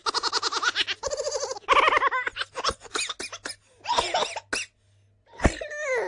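A young child's high-pitched giggling and laughter in short bouts of quick pulses, with a sharp thump and a falling, drawn-out vocal sound near the end.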